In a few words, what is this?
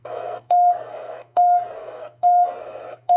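radio transceiver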